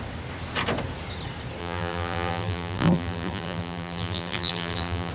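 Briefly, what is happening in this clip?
Sharp clicks and knocks.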